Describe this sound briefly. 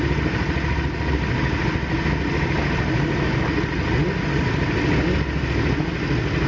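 Racing motorcycles on a starting grid, among them the on-board Suzuki SV650, running at idle and revving.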